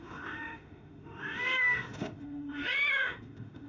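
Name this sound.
kitten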